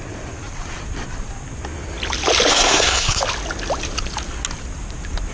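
A hooked bass splashing and thrashing at the water's surface for about a second, a little over one and a half seconds in, as it is reeled to the boat. A single sharp click follows near four and a half seconds in.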